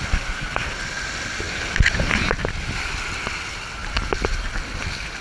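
Shallow water washing and splashing right at the microphone at the water's edge, with a few sharp splashes and knocks about two seconds in and again past four seconds.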